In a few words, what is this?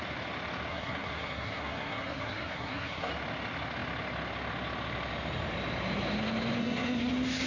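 fire truck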